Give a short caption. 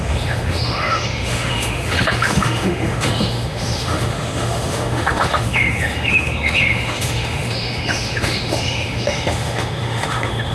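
Chickens in a backyard coop making repeated short calls, with a few sharp knocks.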